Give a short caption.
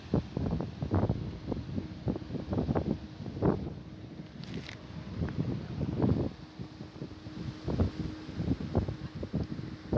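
Wind buffeting the microphone in irregular gusts, over a steady low hum that fades in and out, with faint voices now and then.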